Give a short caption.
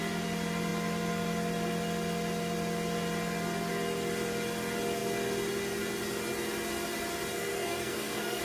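Steady running drone of a plastic extrusion and pelletizing line's machinery, motors and a dewatering blower, with several steady humming tones over a constant hiss.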